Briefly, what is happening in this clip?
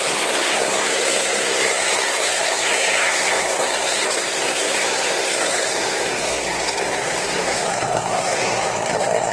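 Two-stroke chainsaw engine driving a homemade rail cart along the track, running steadily under load with its pitch wavering slightly up and down.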